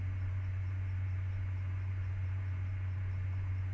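Steady low electrical hum with a faint hiss, the recording's background noise between narration, with a few faint steady higher tones and no other events.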